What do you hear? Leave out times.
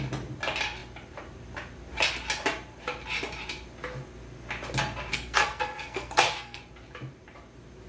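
Metal parts and tools of a Lexus LS 460 8-speed automatic transmission clinking and clanking irregularly as the transmission is taken apart by hand.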